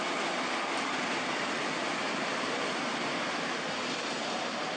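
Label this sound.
ambient noise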